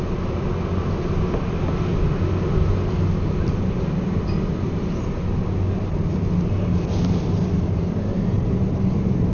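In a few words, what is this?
room noise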